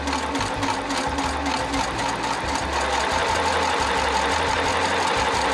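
Domestic electric sewing machine running steadily, its needle making a rapid, even clatter as it sews a long straight stitch through velvet. The long stitch is a gathering stitch, to be pulled up later into a ruffle.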